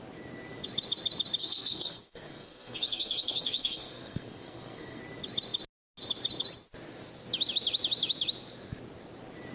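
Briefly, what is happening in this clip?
High bird-like chirping repeated very regularly.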